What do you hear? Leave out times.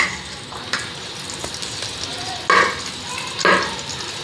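Metal spoon scraping and knocking against a metal cooking pot, about nine sharp clatters spaced unevenly, while stirring lumps of solid ghee melting in hot ghee. A low, steady sizzle from the hot ghee runs underneath.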